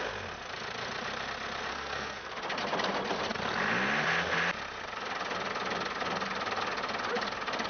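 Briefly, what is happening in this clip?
Chevrolet pickup truck's engine running with the hood open.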